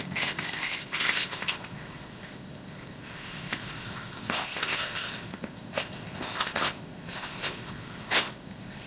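Art supplies being handled close to the microphone: scratchy paper rustling and swishing with small hard clicks and taps throughout, and a sharper click about eight seconds in.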